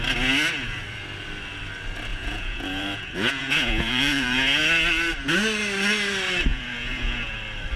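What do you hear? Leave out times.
Dirt bike engine being ridden hard on a motocross track, its pitch climbing again and again through the gears and dropping back off the throttle between climbs.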